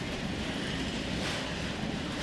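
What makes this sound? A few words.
freight train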